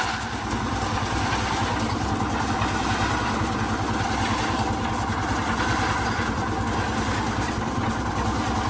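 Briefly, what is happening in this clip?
Portable concrete mixer running steadily, its drum turning a batch of wet concrete.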